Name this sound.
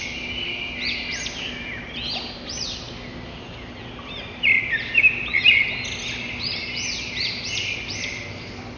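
bird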